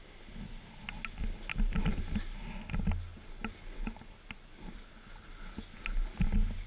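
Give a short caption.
Snowboard riding through deep powder snow: the board's swishing and scraping with low rumbles and knocks through the camera mount, in uneven swells, with scattered sharp clicks.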